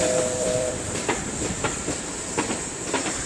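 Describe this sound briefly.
A train of coaches hauled by a GWR 0-6-0 pannier tank steam locomotive rolling past slowly, wheels clicking over the rail joints under a steady hiss.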